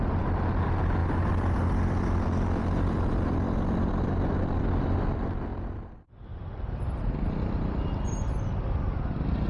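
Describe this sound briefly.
Single-cylinder engine of a TVS Jupiter scooter running at a steady cruising speed: a steady low engine hum under loud, even rushing wind and road noise.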